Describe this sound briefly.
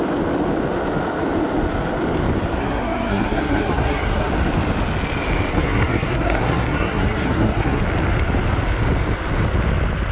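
Steady wind buffeting on the microphone mixed with the rumble and hiss of a drift trike's hard plastic rear wheels sliding over wet asphalt at speed downhill.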